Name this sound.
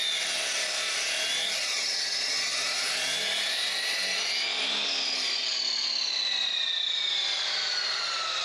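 saw and hammer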